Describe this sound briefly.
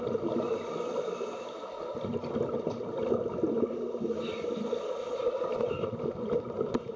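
Underwater sound in a swimming pool.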